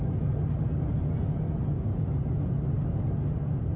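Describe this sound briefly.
Steady, loud cabin rumble inside an Airbus A350-1000 as it rolls along the ground after landing.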